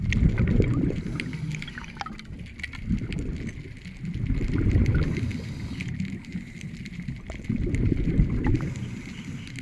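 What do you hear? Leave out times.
Scuba diver breathing through a regulator underwater.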